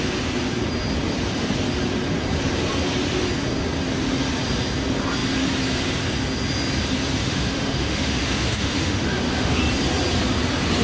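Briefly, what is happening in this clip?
Steam locomotive and its train moving slowly past.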